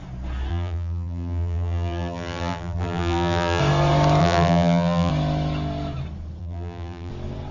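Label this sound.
car engine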